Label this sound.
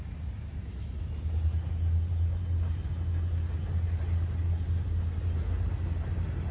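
freight train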